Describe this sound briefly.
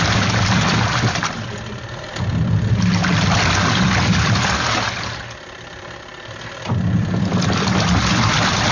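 Crafft CRB80-789ST twin-tub washing machine running.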